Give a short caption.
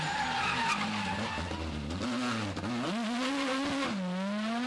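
Rally cars taken one after another through a hairpin, engines revving up and dropping back through gear changes.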